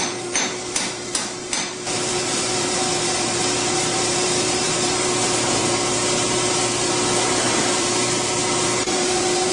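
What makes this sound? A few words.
power hammer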